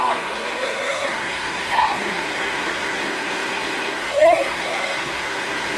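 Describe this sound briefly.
Vacuum cleaner running steadily, a constant noise. A baby makes a few brief vocal sounds over it.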